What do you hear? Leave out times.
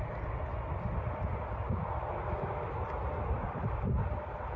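Wind buffeting the microphone: a steady low rumble with several irregular dull thumps from stronger gusts.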